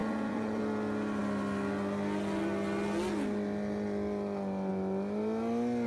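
Nitrous Suzuki Hayabusa drag bike's 1441 cc four-cylinder engine held at high, steady revs during a burnout. The revs sag slightly past the midpoint and climb again near the end.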